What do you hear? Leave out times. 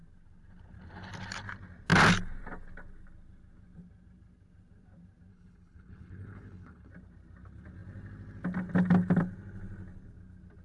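Subaru Forester S/tb's turbocharged flat-four engine running steadily at crawling speed, with pine branches scraping and snapping against the car's body in several loud bursts.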